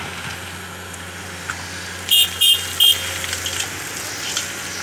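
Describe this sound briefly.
Komatsu crawler excavator's diesel engine running steadily while its bucket dumps rock and gravel into a dump truck's steel bed, the stones clattering and crunching down several times. Late on, three short high beeps in quick succession.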